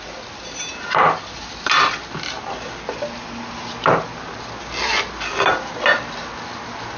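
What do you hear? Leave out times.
Pencil scratching lines onto a pine board in three short strokes, with several sharp knocks as a metal speed square and tape measure are set down and shifted on the wooden bench.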